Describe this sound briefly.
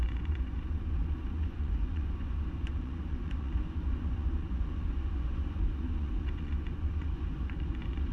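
Steady wind rush of airflow over a hang glider in flight, buffeting the wing-mounted camera's microphone as a constant low rumble.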